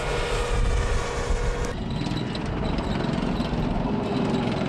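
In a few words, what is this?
tank engine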